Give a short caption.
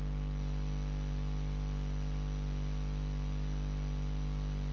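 A steady, unchanging electrical hum with a faint buzz above it, and no other sound.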